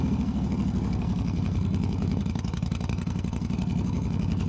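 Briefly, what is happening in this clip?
Yamaha V Star 1300's V-twin running on the move through loud Hard Krome drag pipes.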